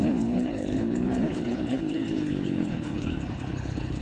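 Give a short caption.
Dirt bike engine revving up and down as it is ridden over rough ground, the pitch rising and falling repeatedly, with many small knocks and rattles throughout.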